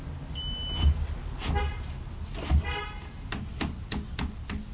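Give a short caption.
Table saw rip fence being set by hand: scattered clicks and knocks of the metal fence and its lock handle.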